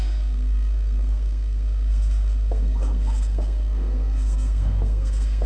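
Marker writing on a whiteboard: faint, short, scattered strokes as words are written out, over a steady low hum.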